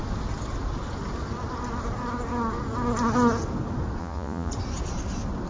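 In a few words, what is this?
insect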